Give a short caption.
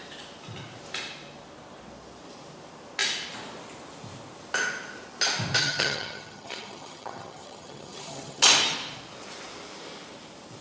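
Irregular knocks, thuds and clicks of objects being handled and set down on a hard floor.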